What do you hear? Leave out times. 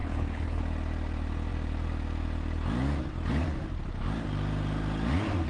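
Kawasaki Ninja H2's supercharged inline-four engine idling steadily.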